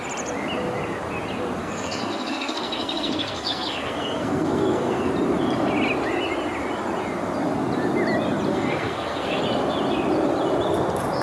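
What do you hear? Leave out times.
Boeing C-17 Globemaster III's four turbofan engines on landing approach: a low rushing jet noise that grows steadily louder as the aircraft comes closer. Small birds chirp throughout.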